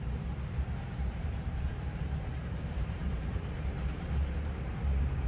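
Steady low rumble and hiss of background noise, with no distinct events.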